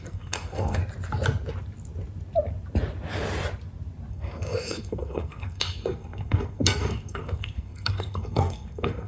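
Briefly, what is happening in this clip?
Eating sounds from a bowl of spicy seafood ramen: wet chewing and mouth smacks throughout.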